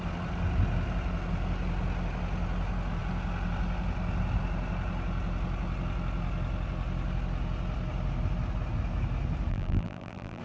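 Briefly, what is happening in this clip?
Custom 1955 GMC DW950 semi truck's engine idling steadily.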